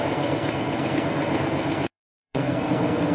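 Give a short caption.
A Zivko Edge 540 race plane's uncowled Lycoming flat-six aero engine running steadily at idle, propeller turning.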